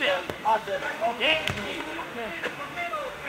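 Small-sided football on an artificial pitch: the ball is kicked several times with sharp thuds, among short calls and shouts from the players.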